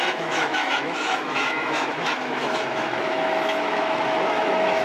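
A JCB telehandler running with a bucket-mounted spreader attachment working: a steady, loud mechanical noise, with a steady whine through the middle. The sound changes to a different pitched machine tone near the end.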